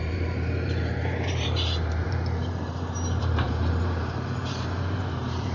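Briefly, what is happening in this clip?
Caterpillar D6 crawler tractor's diesel engine running steadily under load as it pulls a reversible two-furrow plough through the soil, with a few clanks.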